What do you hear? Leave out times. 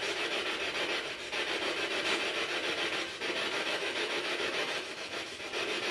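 Spirit box sweeping through radio stations.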